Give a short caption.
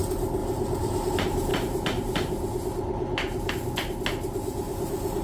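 Welding on steel exhaust parts: a crackling, hissing arc with irregular sharp snaps over a steady hum.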